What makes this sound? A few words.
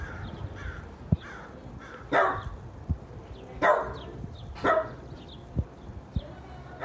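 dog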